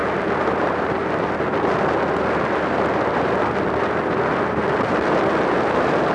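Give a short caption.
Wind rush and road noise on a motorcycle-mounted camera at riding speed, with the motorcycle's engine running underneath.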